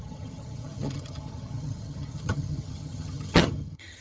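Shopping trolley wheels rumbling over a concrete store floor, with a few light knocks and one sharp clunk near the end.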